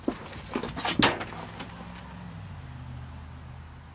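Several knocks and clatters of loose debris being handled, the loudest about a second in.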